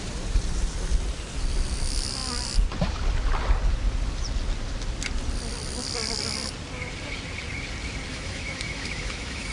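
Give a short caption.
An insect calling outdoors.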